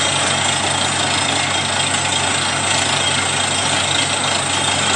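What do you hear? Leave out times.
Truck-mounted borewell drilling rig running steadily and loudly, its engine and compressor droning while air drives the drill. Water and rock cuttings rush and spray out of the bore head, a sign that the bore has struck water.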